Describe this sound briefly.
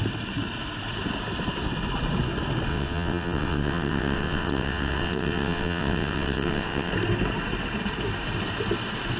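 Scuba diver's regulator breathing and exhaust bubbles heard underwater through the camera housing.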